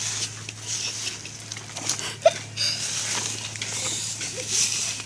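Soft rustling of freshly cut green leaves being gathered by hand and dropped into a plastic bucket, in uneven handfuls with small scattered taps, over a faint steady low hum.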